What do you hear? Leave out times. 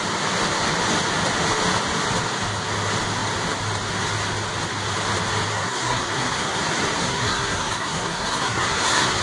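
Inside a transit bus driving in heavy rain: a steady wash of rain and wet-road tyre noise over a faint low engine hum, with a few brief louder swishes.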